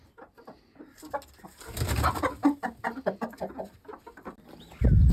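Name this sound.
pigeon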